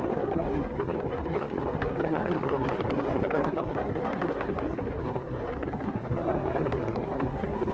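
Steady rush of wind and road noise from a car travelling at highway speed, with wind buffeting the microphone.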